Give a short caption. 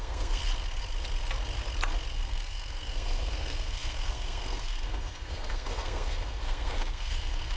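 Steady low rumble of wind on the microphone while moving, with scattered clicks and rattles.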